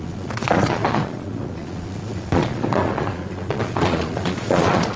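A few light, scattered taps and knocks over faint room tone.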